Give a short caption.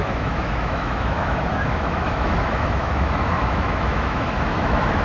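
Distant low rumble of an Airbus A380's four jet engines on final approach and landing.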